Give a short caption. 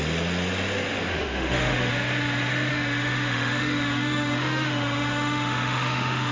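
Old Willys and Kaiser Jeep engines working up a steep, rutted dirt trail, the revs rising and falling over and over as the Jeeps crawl over the ruts.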